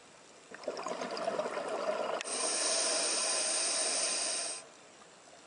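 Scuba diver breathing through a regulator underwater: a crackling, bubbling exhalation starting about half a second in, then a click and a steady hiss of inhalation through the demand valve for about two and a half seconds that stops sharply.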